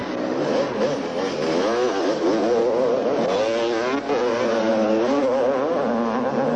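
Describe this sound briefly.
250cc two-stroke motocross motorcycle engines racing, their pitch rising and falling as the riders open and close the throttle through corners and jumps.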